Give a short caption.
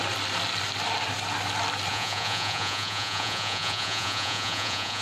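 Bengali spice paste frying in hot mustard oil in a kadai, sizzling steadily as it is stirred: the masala is being fried down until the oil separates. A steady low hum runs underneath.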